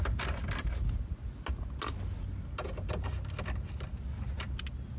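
Scattered clicks and light taps of a nut driver and fingers on the factory stereo's mounting screws and the plastic dash trim, irregular, with the sharpest clicks about two seconds in.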